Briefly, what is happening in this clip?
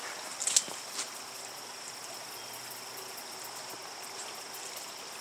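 Insects chirring steadily in the creekside vegetation, a constant high-pitched drone, with a few light clicks and knocks.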